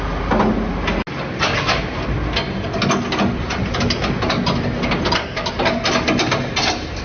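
An engine running steadily, with frequent sharp clicks and knocks over it and an abrupt break about half a second in.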